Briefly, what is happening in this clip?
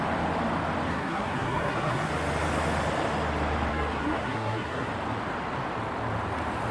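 Steady outdoor street ambience: an even background hiss and din, with low, uneven rumbles now and then.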